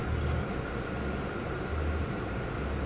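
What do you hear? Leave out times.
Volvo B450R double-decker coach on the move, its engine and road noise heard as a steady rumble inside the cabin.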